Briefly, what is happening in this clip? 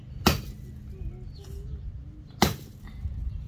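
Pelu (Samoan machete) striking the trunk of a small dry tree.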